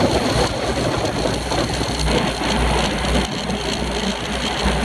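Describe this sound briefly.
Bicycles racing in a pack, heard from a camera mounted on one of them: steady wind rumble on the microphone over the whir of tyres and drivetrains.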